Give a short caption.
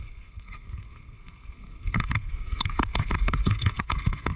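Mountain bike rattling and clattering at speed down a rough dirt trail, a dense run of sharp knocks from the bike over bumps, with wind rumbling on the microphone.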